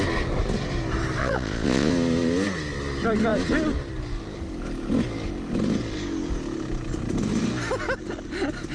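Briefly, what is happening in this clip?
Yamaha YZ250 two-stroke dirt bike engine, heard from the bike itself, revving up and down continuously as the throttle is worked over rough ground.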